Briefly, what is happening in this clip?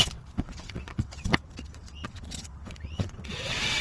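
Cordless drill drilling a screw hole into metal.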